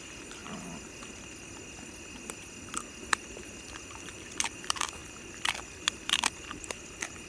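A run of sharp crunches and clicks, clustered from about two to seven seconds in, over a faint steady high-pitched drone.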